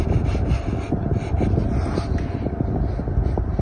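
Graphite pencil strokes scratching on sketchbook paper as a curved outline is drawn, over a steady low background rumble.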